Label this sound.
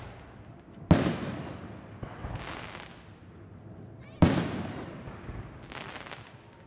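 fireworks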